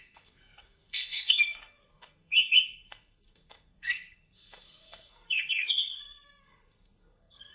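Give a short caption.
Golden-fronted leafbird singing vigorously.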